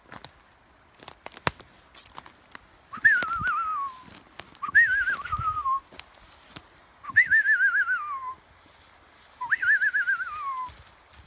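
A person whistling to call a dog: four wavering whistles, each jumping up and then sliding down in pitch, about two seconds apart. A few sharp clicks, like twigs snapping underfoot, come before the first whistle.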